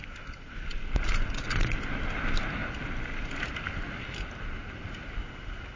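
Wind rushing over an action camera's microphone as a mountain bike rolls quickly down a dirt trail, with rattles and knocks from the bike over bumps, the loudest about one and a half seconds in.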